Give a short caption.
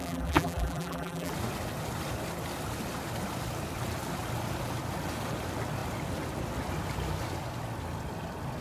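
Triple Mercury Verado 300 outboard motors running at low speed while docking under joystick control.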